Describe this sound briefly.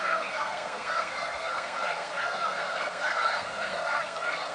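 A large flock of snow geese calling all at once.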